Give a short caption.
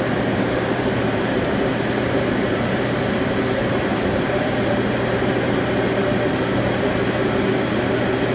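2006 Okuma ES-L811 CNC lathe running: a steady machine hum with several held tones.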